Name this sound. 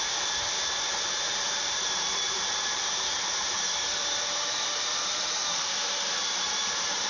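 electric chainsaw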